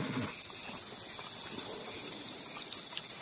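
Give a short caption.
Night insect chorus, a steady high-pitched drone.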